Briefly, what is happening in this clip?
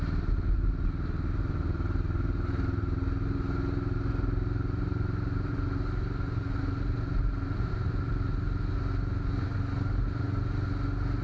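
Suzuki GS500's air-cooled parallel-twin engine running steadily at a cruise, its pitch drifting only slightly, over the hiss of wind and tyres on a wet road.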